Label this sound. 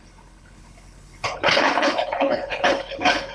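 excavator bucket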